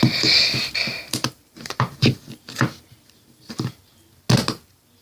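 Pink noise-putty slime being squeezed with fingers in its plastic tub: air pushing out with a hissing squelch, then a string of short wet pops and clicks at irregular intervals.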